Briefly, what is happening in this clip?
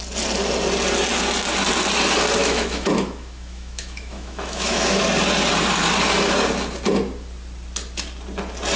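Utility knife drawn through a self-adhesive carpet tile along a metal straightedge.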